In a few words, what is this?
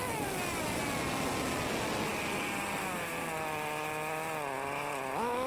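nitro RC engine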